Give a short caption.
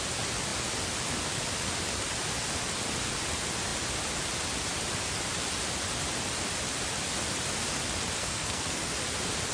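A steady, unchanging hiss like static, spread evenly from low to high pitch, with no other sound over it.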